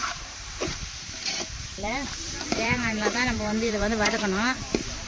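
A steel ladle stirring and scraping through onion, tomato and grated coconut frying in an aluminium pot, with a steady sizzle and scattered ladle clicks against the pot. From about halfway in, a person's voice holds long wavering notes over it.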